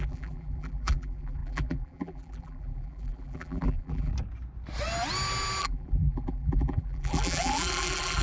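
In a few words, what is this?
power drill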